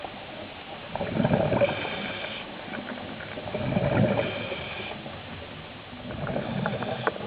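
Scuba diver breathing through a regulator underwater, heard through the camera housing: three breaths, each a hiss followed by a rumble of exhaled bubbles, about two and a half seconds apart.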